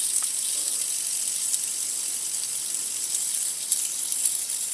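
Fidget spinner spinning freely on its centre ball bearing, held between finger and thumb: a faint, steady high-pitched whirring hiss.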